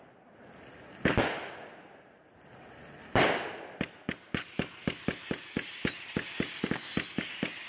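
Aerial fireworks going off: two loud bangs about a second and a half and three seconds in, then a rapid string of sharp cracks, about four a second, over a steady high whistle.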